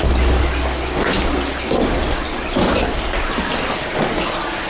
caprauna, fereira, water & steps in tunnel
soundmap international: social ambiences/ listen to the people in & outdoor topographic field recordings